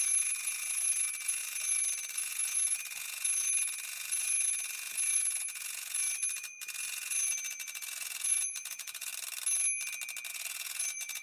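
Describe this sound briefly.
1960s Creative Playthings wind-up alarm clock: a few light clicks as the alarm-set knob is turned.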